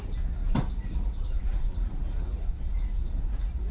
inside the Trains, Sony PCM D50 + Soundman OKM II